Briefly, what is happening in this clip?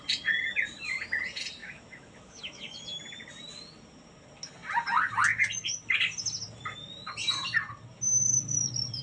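White-rumped shama courtship calls.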